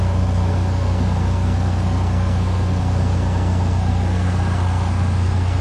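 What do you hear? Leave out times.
Single-engine light plane's engine and propeller droning steadily in cruise, heard inside the cabin as a loud, even low hum.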